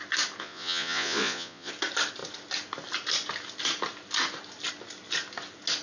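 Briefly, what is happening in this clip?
Brown whole-wheat chapati dough being kneaded by hand, punched and pressed with the knuckles of a closed fist.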